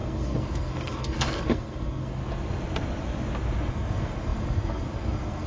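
A few sharp clicks and taps from handling tools and wire terminals at the switch panel, over a steady low rumble.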